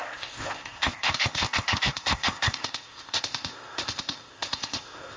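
Airsoft rifle firing in rapid strings: a long string of about a dozen shots about a second in, then three short bursts.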